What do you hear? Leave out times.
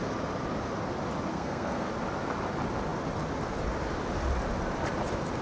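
Steady street ambience: a continuous wash of city traffic noise.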